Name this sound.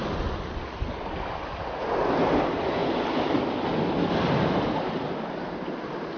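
ocean waves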